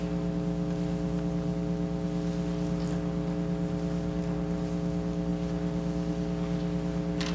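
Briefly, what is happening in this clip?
A steady hum of several fixed low tones, unchanging throughout.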